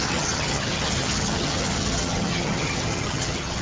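Steady rushing noise of fast-flowing muddy floodwater in a concrete roadside drainage channel, with wind buffeting the microphone.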